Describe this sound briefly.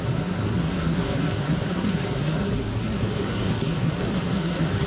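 Car engine and tyre noise on a wet road, heard from inside the cabin.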